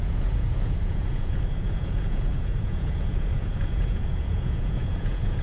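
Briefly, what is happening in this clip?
Pickup truck heard from inside the cab while driving slowly on a rocky dirt road: a steady low rumble of engine and tyres.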